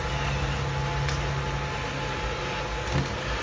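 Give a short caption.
iRobot Roomba 620 robot vacuum running: a steady hum from its vacuum and brush motors as it sweeps up rolled oats, with a few light ticks.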